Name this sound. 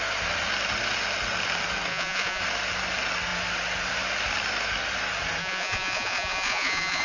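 chainsaw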